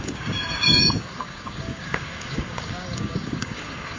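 Men's voices around the bulls, led by one short, high-pitched call about a second in, the loudest sound here. Faint scattered clicks and knocks follow.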